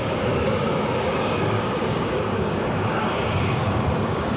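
Embraer E175 regional jet's turbofan engines heard at a distance as a steady rush of noise while the jet rolls down the runway, swelling slightly about three seconds in.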